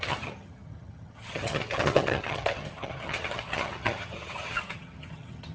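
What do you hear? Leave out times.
Paper fast-food bag rustling and crinkling as it is opened and rummaged through, in two spells of crackling.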